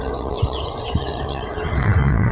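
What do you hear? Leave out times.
Sheep bleating.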